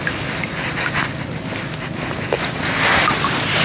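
Soft water splashing and dripping as a tench is lifted by hand out of the shallow water, swelling about three seconds in, with a few faint clicks of handling before it.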